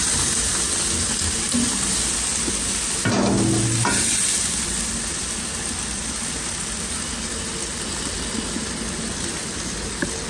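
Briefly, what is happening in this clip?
Food sizzling as it fries in a pan, a steady hiss.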